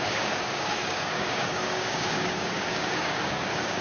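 Locomotives rolling slowly past on the track, a loud steady running noise with a faint steady hum through it.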